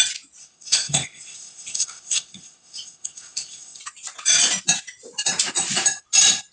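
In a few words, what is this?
cutlery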